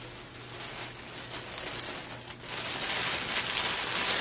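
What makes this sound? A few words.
plastic bag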